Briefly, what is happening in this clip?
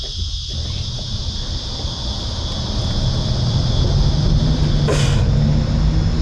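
Insects chirring steadily and high-pitched throughout.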